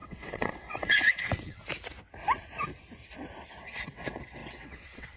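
Wolves whining in high, thin squeals, several short squeaks that rise and fall, amid rustling and soft knocks of play in the snow.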